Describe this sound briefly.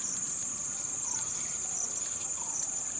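A steady, high-pitched chorus of buzzing insects, with short bird chirps scattered through it.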